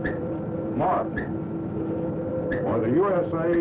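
A man's voice speaking over a submarine's announcing system, under a steady hum of held tones. The speech comes mainly in the second half, with a few brief rising sounds about once a second before it.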